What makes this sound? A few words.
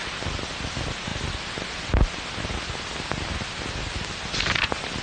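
noise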